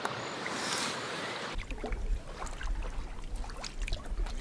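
Kayak being paddled on calm river water: faint splashes and drips from the paddle and water lapping at the hull. A low rumble comes in about two seconds in.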